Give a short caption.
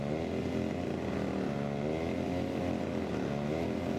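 Motor vehicle engine and road noise.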